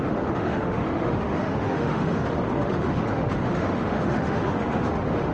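Motorcycle on the move, with steady wind rush and engine and road noise.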